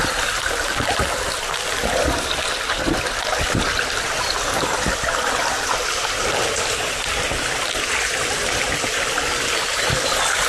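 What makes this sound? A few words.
creek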